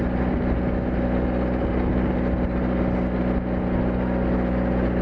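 Boat engine running at a steady cruising speed, a constant drone with a churning wash of noise and no change in pitch.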